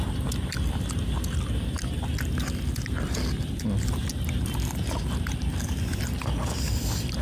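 Close-up chewing and biting of boiled pig head and cheek meat, with irregular sharp smacks and clicks from the mouth, and a brief vocal sound about four seconds in.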